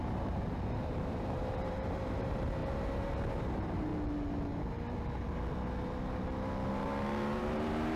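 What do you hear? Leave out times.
Aprilia Tuono V4R's V4 engine through an Ozdany aftermarket exhaust, heard onboard while riding.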